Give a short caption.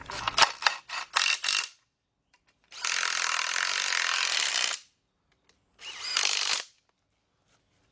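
Cordless power driver with a 9/16 socket running in the bell-housing bolts that join the transmission to the engine. It makes three bursts.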